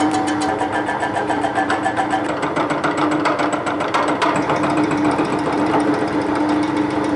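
Milling machine face-milling steel mounting pads: the face mill's cutter strikes the metal in a fast, even rhythm of about seven ticks a second over a steady spindle hum. Faint throughout.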